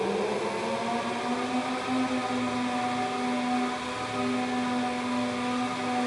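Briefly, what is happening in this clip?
Electric drive motor of an aerial work lift travelling.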